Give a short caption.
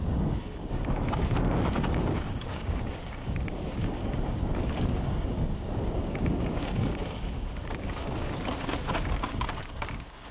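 Wind buffeting the camera microphone as a mountain bike descends a dry dirt singletrack at speed, with tyres rolling over loose dirt and scattered knocks and rattles from the bike over bumps.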